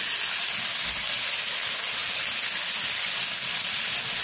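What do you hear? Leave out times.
Steaks sizzling in hot oil in a cast iron skillet.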